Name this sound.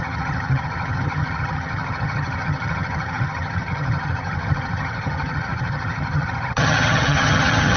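outboard motor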